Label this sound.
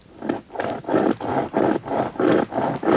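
hand saw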